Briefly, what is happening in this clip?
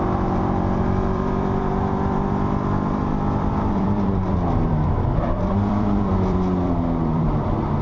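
Racing car's engine heard from inside the cockpit at speed.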